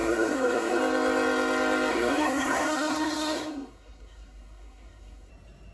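Diesel freight locomotive air horn sounding one long, steady blast. It cuts off about three and a half seconds in, leaving the low rumble of the passing train.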